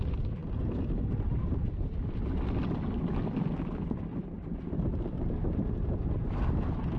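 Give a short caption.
Heavy wind noise buffeting the microphone during a ride on a HECHT 59399 electric ATV, over the low rumble of the quad moving across rough ground, with frequent small knocks.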